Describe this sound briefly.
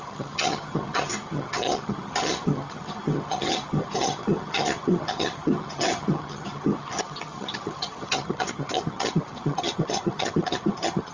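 A man gulping down a drink from a can.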